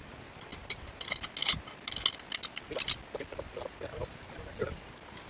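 Small metal hardware clinking and jingling in a quick cluster of clicks from about half a second in to the middle, amid soft handling noise as tent guy ropes are gathered and coiled by hand.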